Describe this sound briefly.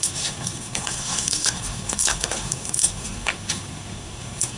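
Card stock and a strip of foam adhesive dimensionals being handled on a craft mat: scattered rustling, crinkling and small clicks.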